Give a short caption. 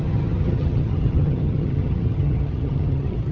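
Cabin sound of a New Flyer D35LFR diesel city bus under way.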